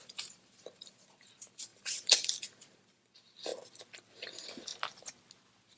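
Close-up eating of boiled crawfish: chewing and crunching of shells in short crackly bursts, loudest about two seconds in.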